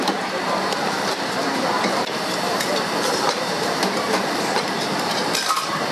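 Two metal ladles clinking and scraping against a shallow metal pan in quick, irregular strokes as saucy stir-fried sukiyaki is stirred over a gas burner, with a steady dense noise underneath.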